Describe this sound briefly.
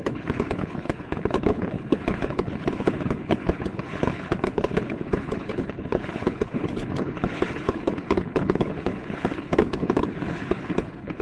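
Fireworks finale: many aerial shells bursting in a dense, continuous barrage of rapid bangs and crackles with no break, starting suddenly.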